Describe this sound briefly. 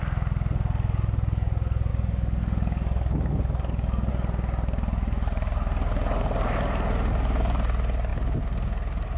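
Bell Boeing V-22 Osprey tiltrotor flying low in helicopter mode on its landing approach: a steady, loud, fast-pulsing deep rotor beat over turbine noise.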